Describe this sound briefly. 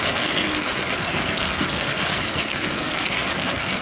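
Onion sauce simmering gently in a steel pan with pieces of salted dried fish laid in it: a steady, faint bubbling hiss.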